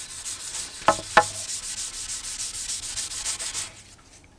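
A green abrasive pad rubbing hard wax oil into a grey-stained pine board in quick back-and-forth strokes, with two short pitched squeaks a little over a second in. The rubbing stops shortly before the end.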